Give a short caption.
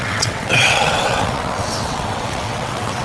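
Steady rush of wind and road noise on a body-worn microphone while riding an electric unicycle.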